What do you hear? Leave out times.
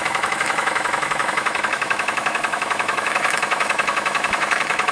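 Toy steam engine running under steam at speed with a fast, even mechanical beat, together with the belt-driven line shaft and toy drill press it powers.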